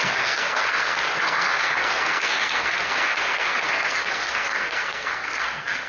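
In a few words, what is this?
audience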